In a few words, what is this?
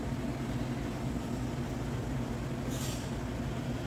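machine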